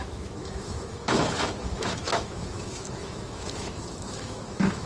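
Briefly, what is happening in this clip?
Honeybees buzzing around an opened wooden beehive as it is handled.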